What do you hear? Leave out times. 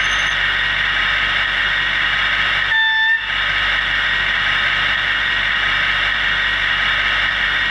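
Steady mechanical whirring from an OO gauge model train on the layout.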